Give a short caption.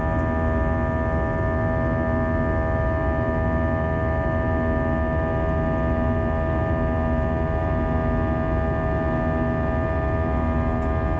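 Steady drone of a jetliner's turbofan engines heard inside the cabin during the climb-out after takeoff: a low rumble under several steady whining tones.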